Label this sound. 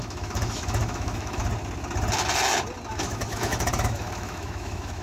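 tractor engine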